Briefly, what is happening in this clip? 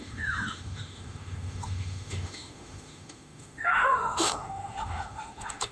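Repeated short animal calls, each falling in pitch, coming singly and in pairs.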